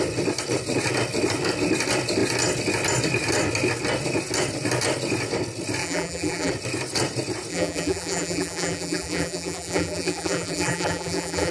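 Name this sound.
piston ring filer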